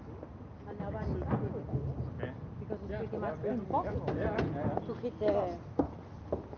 The pedestrian bridge beside the River Kennet, Reading, UK - bikes and walkers sounding the bridge
There is a wooden bridge crossing a small tributary that feeds into the River Kennet. The bridge and the path beside the water are pedestrianised but as this area's not far from the IDR, you can hear the rumble of traffic from the ring road. However, you can also hear the waterfowl on the river, and the different bicycles, shoes and voices of the folk who use the bridge. Recorded of an evening when it was quite sunny and convivial in town, using the onboard mics on Edirol R-09. I love the variety of different bicycle sounds and shoes, and the way the bridge booms whenever anyone rides over it and the mix of accents and voices in our town.